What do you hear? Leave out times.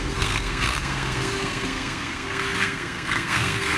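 Two Zetor tractors' diesel engines running with a fairly steady engine note.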